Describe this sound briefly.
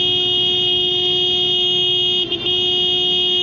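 Vehicle horn in busy city traffic, one steady pitch.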